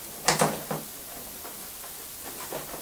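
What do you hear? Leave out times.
A large paper sheet being handled and taped down: a string of short, sharp crackles and rustles at irregular intervals.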